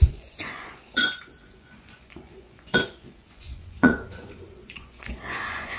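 Metal spoon and chopsticks clinking against a ceramic bowl while eating noodles: about five sharp, separate clinks, each with a brief ring.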